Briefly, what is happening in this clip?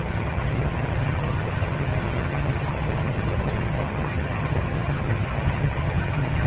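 Steady rush of running water in a seal pool.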